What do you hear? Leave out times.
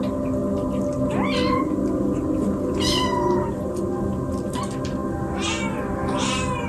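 Young kitten mewing: about five short, high-pitched mews spread through, over a steady low background hum.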